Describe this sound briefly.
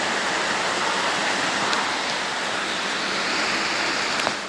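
Steady rain falling, an even hiss of many drops.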